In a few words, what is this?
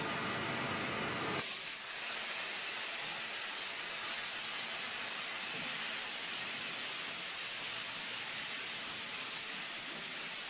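hiss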